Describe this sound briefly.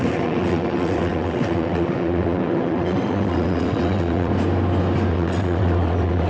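Caltrain commuter train's bilevel passenger cars rolling past.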